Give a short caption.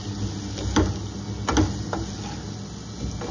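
Potato cubes frying in coconut oil in a nonstick kadai on a low gas flame, sizzling softly while a spatula stirs and turns them. A few sharp clicks of the spatula against the pan.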